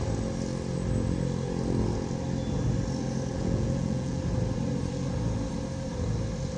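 Dark ambient drone: a dense low rumble with steady held tones layered over it, cutting in abruptly just after the start and holding steady.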